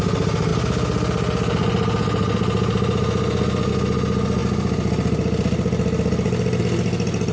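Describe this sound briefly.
The engine of a homemade zero-turn mower built from a Snapper rear-engine rider, running steadily while the mower is driven, growing a little fainter as it moves away.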